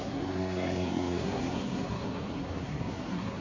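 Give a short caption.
Road traffic: a steady stream of motor scooters and cars passing close by, engines swelling and fading as each one goes past.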